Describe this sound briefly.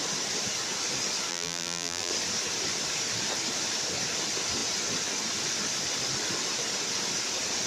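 Small waterfall spilling down a rock face: a steady, even rush of falling water with a bright hiss.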